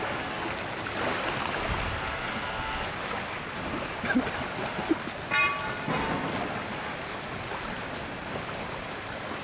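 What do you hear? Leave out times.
Wind and choppy lake water lapping against a wooden jetty.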